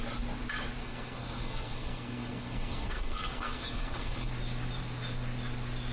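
A few clinks and knocks of camp tableware and gear being tidied on a table, over a steady low hum that stops near the end, with high bird calls.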